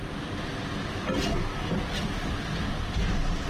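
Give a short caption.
A slotted metal spatula clatters and scrapes against a frying pan in a string of sharp knocks and clicks as a folded crêpe is worked and lifted out, over a steady fan-like background noise.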